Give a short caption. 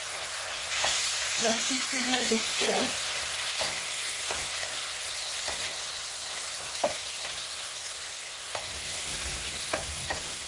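Mutton mince sizzling as it fries in oil on a tawa.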